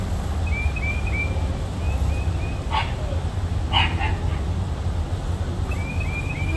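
Small birds chirping in short quick phrases of two or three notes, repeated several times, over a steady low rumble. Two short harsh calls about a second apart cut in near the middle.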